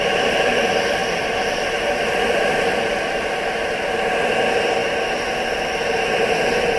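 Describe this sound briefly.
Steady wind-like rushing hiss for tinnitus sound therapy, its noise gathered in several bands from low to high and swelling and easing gently without a break.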